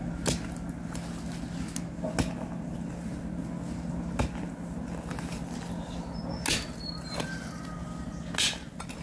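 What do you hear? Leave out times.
Metal hoe blade chopping into dry, lumpy soil.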